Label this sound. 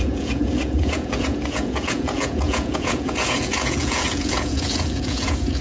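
turntable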